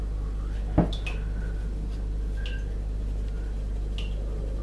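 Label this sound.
pencil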